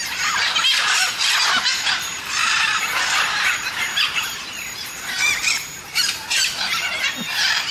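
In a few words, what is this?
macaw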